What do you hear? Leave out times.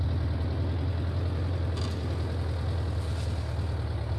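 ATV engine running at steady low revs, a constant low drone.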